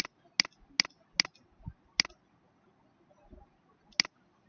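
Computer mouse button clicking six times: four quick clicks, a fifth after a short pause, and a sixth near the end.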